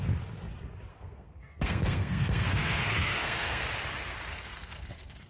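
Aerial firework shells bursting: one loud bang at the start, then a second burst of several bangs about one and a half seconds in, followed by a long hiss that slowly fades away.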